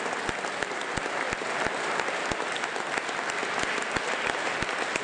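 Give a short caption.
A large audience applauding.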